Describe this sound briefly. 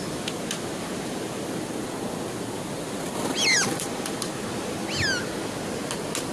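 Songbirds at a seed-block feeder.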